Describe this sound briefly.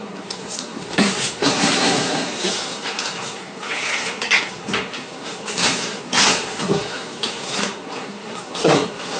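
Bicycle packaging being handled during unboxing: cardboard and wrapping rustling and scraping, broken by several knocks and bumps.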